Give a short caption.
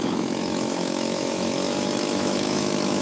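Motorised outrigger boat's engine running steadily at cruising speed.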